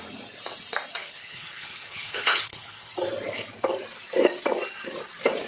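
Wooden spoon stirring and scraping minced garlic and chopped red onion in an oiled pan, with a light sizzle. Quiet at first with a few small knocks, then a run of quick scraping strokes from a bit past halfway.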